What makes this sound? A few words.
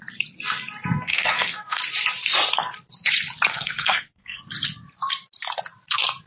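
mud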